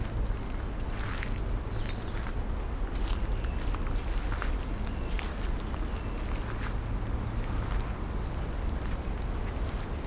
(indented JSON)
{
  "title": "dale, Piramida, Slovenia - slow walk",
  "date": "2013-04-24 17:16:00",
  "description": "dry leaves, wind, birds, small dry things falling down from tree crowns, distant creaks, train ...",
  "latitude": "46.58",
  "longitude": "15.65",
  "altitude": "379",
  "timezone": "Europe/Ljubljana"
}